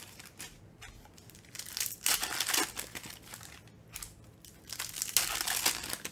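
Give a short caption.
Foil wrapper of a trading-card pack crinkling and tearing as it is ripped open by hand, in several bursts of crackly rustling.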